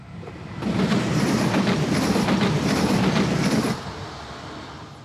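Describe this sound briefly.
A passenger multiple-unit train passes over the level crossing.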